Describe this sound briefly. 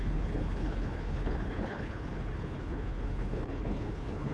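South Western Railway Class 159 diesel multiple unit running into the platform close by.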